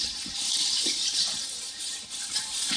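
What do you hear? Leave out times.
Footsteps crunching and shuffling through dry leaf litter and brush, with small crackles and twig snaps over a steady rustling hiss.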